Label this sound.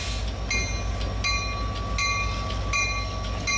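diesel locomotive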